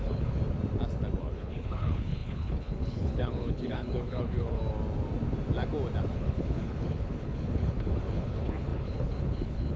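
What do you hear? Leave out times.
Steady, loud wind buffeting the camera microphone as a tandem paraglider flies through the air, a continuous low rumble.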